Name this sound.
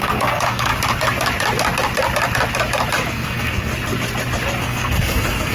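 kitchen utensil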